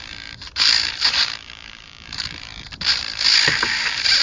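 Scraping and rubbing noise on the glider's onboard camera microphone as the model is handled, in two rough bursts: one about a second in and a longer one from about three seconds in.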